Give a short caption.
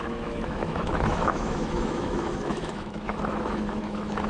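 Mountain bike rolling fast down a dirt trail: a continuous rush of tyre and trail noise.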